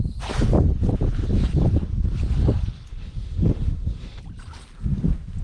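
Wind buffeting the microphone in an uneven low rumble, with brief rustles of clothing and handling, the loudest about half a second in.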